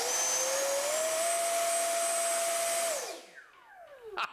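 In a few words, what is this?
ducted fan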